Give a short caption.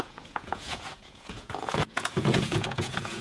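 Food being taken out of an open fridge: scattered knocks, clicks and rustles of items on the shelves and a cardboard-sleeved ready meal being handled.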